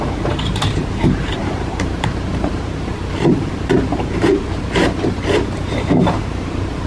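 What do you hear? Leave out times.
Knife blade slicing and shaving basswood by hand while whittling a small figure.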